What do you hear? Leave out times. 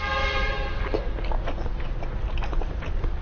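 Close-miked chewing and mouth sounds with scattered small clicks.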